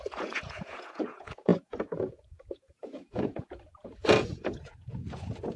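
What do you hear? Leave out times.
Scattered small knocks, taps and water splashes from fishing gear being handled on a wooden boat.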